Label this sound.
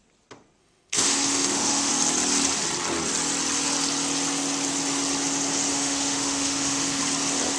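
water pump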